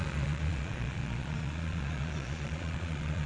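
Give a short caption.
Steady low rumble of background noise.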